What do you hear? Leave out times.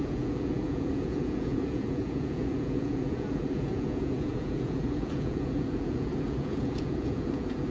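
Steady low rumble of an Airbus A321 cabin in descent, the even mix of airflow and engine noise heard from inside an airliner.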